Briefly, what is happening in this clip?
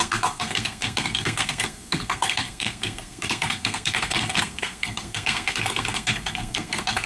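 Computer keyboard typing in faint runs of quick keystrokes, broken by short pauses.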